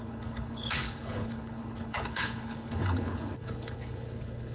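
Metal pizza-cutter wheel cutting through a baked potato pizza in a glass baking dish, clicking sharply against the glass once about a second in and twice in quick succession a little after two seconds, then a soft scrape as a piece is lifted from the dish. A steady low hum runs underneath.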